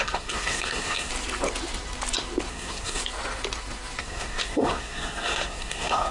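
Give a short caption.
Eating sounds from marrow bones: a metal spoon scraping and clicking inside a bone section to dig out the marrow, with biting and chewing at the bone ends.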